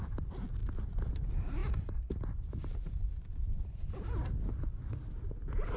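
Scratchy rustling of clothing rubbing against a chest-mounted camera, in three short bursts about one and a half, four and five and a half seconds in, over a steady low rumble.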